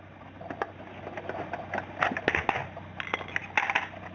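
A plastic hubcap being pried and pulled off a steel wheel: a quick run of sharp clicks, snaps and scrapes, busiest between about two and four seconds in, over a steady low hum.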